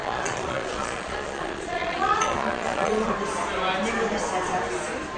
Golden Fleece Public House
Inside pub off the High Street
Derbyshire, UK